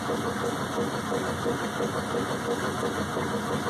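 A machine running steadily, with a soft, regular knock about three times a second.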